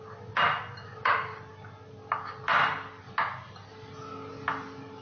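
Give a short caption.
Glass bowl clinking as a hand mixes a dry, crumbly spice filling in it: about nine sharp taps, irregularly spaced, each with a brief ring, over a faint steady hum.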